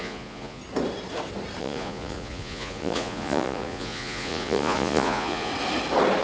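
Thin galvanized sheet steel rattling and buckling, with irregular metallic clanks and crinkles, as it is cut with long hand shears and then lifted and flexed. The clatter gets busier and louder in the second half, when the big sheet is being handled.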